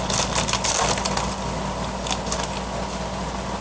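Foil Pokémon trading-card booster pack wrapper being torn open and crinkled by hand, with a sharp crackle about a second in, then faint rustles as the cards come out, over a low steady hum.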